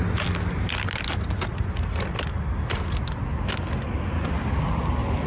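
Footsteps crunching on gravel and loose dirt: irregular sharp crunches, several close together about half a second in, over a steady low rumble.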